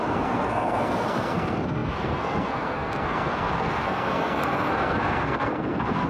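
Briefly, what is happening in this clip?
Road traffic noise with wind buffeting the microphone.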